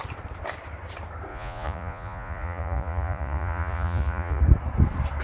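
Uneven low rumble of wind buffeting the microphone, growing stronger near the end, with a few faint clicks.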